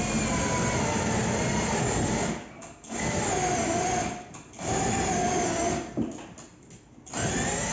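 Handheld electric drill running in several bursts of one to three seconds with short pauses between them, its motor pitch wavering under load as it works on the window frame.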